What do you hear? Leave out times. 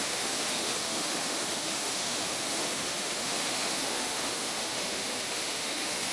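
High flood release from a dam outlet: water surging out of a conduit into a concrete stilling basin, churning whitewater rushing steadily.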